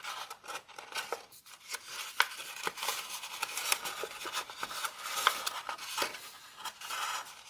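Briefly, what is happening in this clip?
Sheet of stiff, textured Grainy origami paper rustling and crinkling as hands fold and shape it, with many irregular sharp crackles and clicks as the layers are creased and pressed.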